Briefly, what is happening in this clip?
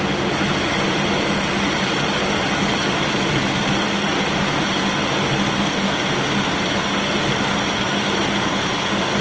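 Kearney & Trecker K 2HL horizontal milling machine taking a heavy cut, its arbor-mounted cutter milling steadily through the workpiece under power table feed, at a 0.200-inch depth of cut and 3.5 inches per minute. The spindle drive makes a steady low drone, and the cutter's chip noise runs over it.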